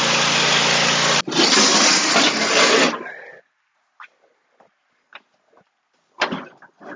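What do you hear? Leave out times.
Simplicity Regent riding lawn tractor's engine running steadily while the tractor is driven; it cuts off suddenly. After a short pause come several short scraping knocks as the mower deck is shoved across the concrete floor under the tractor.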